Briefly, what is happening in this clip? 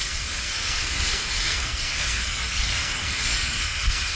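Wind buffeting the action camera's microphone in a low rumble with frequent thumps, over the steady hiss of a kiteboard planing across choppy water and throwing spray.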